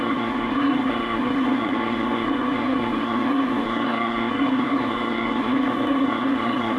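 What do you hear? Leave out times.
Audio feedback held as a steady drone: many tones sounding at once without change, the strongest a low hum-like tone with a higher ringing tone above it.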